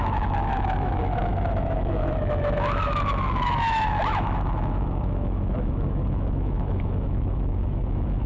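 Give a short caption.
An emergency vehicle's siren wailing in slow sweeps that fall in pitch, with one quick rise before the last fall.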